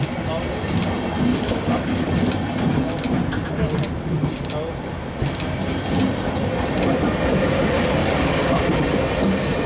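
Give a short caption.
Push-pull train of TRI N-type coaches pulling out and rolling past at close range, wheels clicking over the rail joints.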